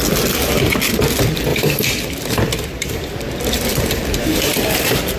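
Hard-shell plastic suitcases being handled: a string of sharp clicks and knocks from the handles and shells, with crinkling of the plastic wrap on the carry handle.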